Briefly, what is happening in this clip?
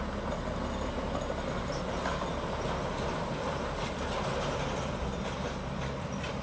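Komatsu D65P bulldozer's diesel engine running steadily.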